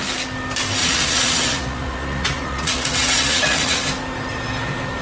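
Welding arc crackling and sizzling on an exhaust pipe in two main bursts, the first about a second long and the second about a second and a half, over a steady hum and low rumble.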